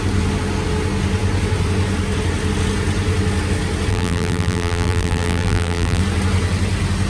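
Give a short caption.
Diesel engine of a Kubota crawler combine harvester running steadily as the machine crawls slowly across steel loading ramps.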